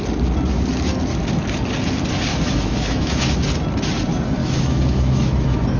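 Steady low rumble of supermarket background noise and a handheld phone microphone being moved about. A thin plastic produce bag rustles and crackles faintly through the middle.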